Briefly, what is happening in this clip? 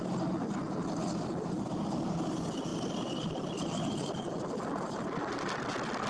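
Robinson R44 Raven II helicopter running on the ground, its six-cylinder Lycoming piston engine going and its main and tail rotors turning, with a steady, unchanging noise.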